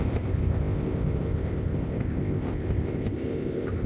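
Honda NC750X's parallel-twin engine running at a steady pace while riding, heard from the rider's own bike under a constant rush of wind and road noise.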